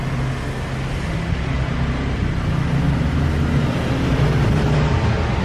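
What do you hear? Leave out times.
Steady low engine rumble of background road traffic, with no distinct events standing out.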